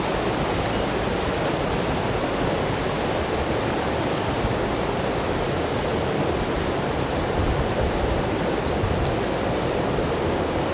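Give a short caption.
Shallow mountain river rushing over rocks and a low weir.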